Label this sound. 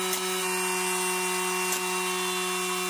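bar clamp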